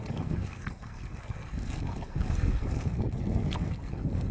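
Wind rumbling on the microphone over water splashing and lapping against a bamboo raft as it moves through the sea, with scattered small splashes.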